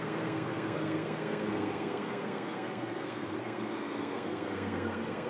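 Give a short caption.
Diesel engine of a repowered Caterpillar 637 scraper running steadily while the machine drives, heard from inside the cab as an even drone.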